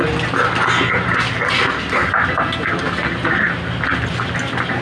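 Close-up chewing and lip-smacking while eating crab: irregular, short, wet clicks from the mouth, several a second, over a steady low hum.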